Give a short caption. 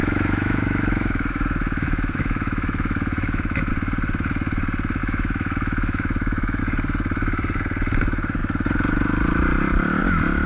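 Suzuki RM-Z250 four-stroke single-cylinder motocross bike engine, heard close up from the handlebars.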